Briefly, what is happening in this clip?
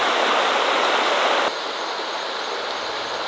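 Shallow river running over stones, a steady rush of water.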